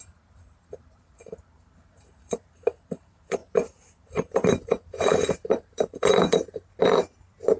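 Bronze through-hull fitting clinking and knocking against the hull as it is worked by hand into a tight-fitting hole. A few scattered clicks come first, then faster, louder knocks with short scrapes, loudest about six seconds in.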